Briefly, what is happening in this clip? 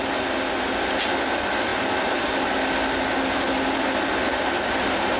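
A machine running steadily, a constant whirring hum with a few fixed tones.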